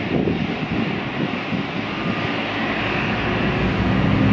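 Airbus A321 airliner's jet engines on final approach with gear down: a steady rumble with a faint whine, growing gradually louder as the plane comes closer.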